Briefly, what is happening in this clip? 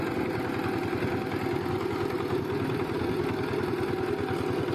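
Single-cylinder diesel engine of a two-wheel walking tractor running steadily.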